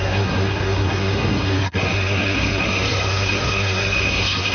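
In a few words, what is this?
induction heater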